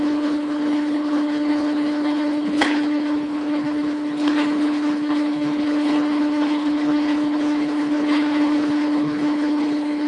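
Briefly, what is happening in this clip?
Steady hum of an industrial bagging press and surrounding factory machinery running.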